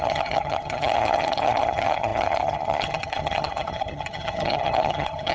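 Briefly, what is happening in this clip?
Downhill mountain bike riding fast down a dry, rocky dirt trail: a steady, loud rolling drone with constant rattling and knocks from the bike over rough ground.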